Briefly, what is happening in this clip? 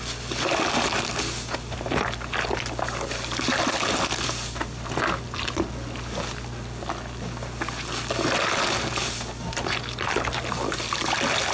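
A soapy sponge squeezed and swished in foamy water.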